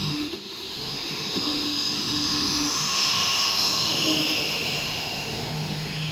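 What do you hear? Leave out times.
Model steam locomotive and its coal hopper cars running on metal track.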